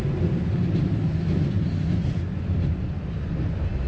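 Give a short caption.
Vintage Melbourne W2-class streetcar running on street track: a steady low rumble of motors and steel wheels on rail.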